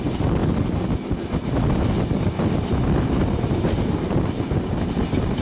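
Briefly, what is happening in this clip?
Passenger train coach running on the rails, heard from the carriage window: a steady, deep running noise of wheels and bogies, with a faint high wheel squeal now and then.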